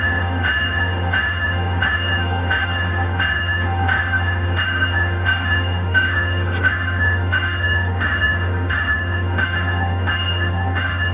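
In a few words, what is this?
train bell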